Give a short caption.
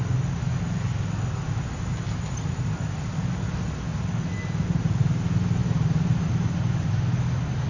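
A steady, high-pitched insect drone holds one pitch throughout, over a louder low rumble that swells and fades.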